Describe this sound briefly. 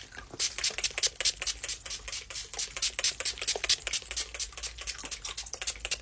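Many quick clicks, taps and rustles of small objects being handled and rummaged through in a handbag.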